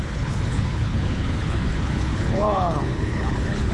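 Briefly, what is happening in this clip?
City street traffic of motor scooters and cars heard as a steady low rumble.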